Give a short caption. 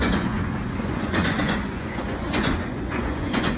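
Freight train of intermodal well cars rolling past.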